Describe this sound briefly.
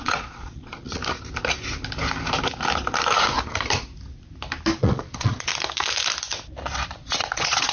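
Packaging being handled: a cardboard blind box slit open with a small box cutter.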